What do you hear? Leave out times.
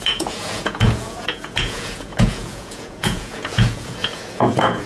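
Wooden rolling pin rolling out soft yeast dough on a silicone mat.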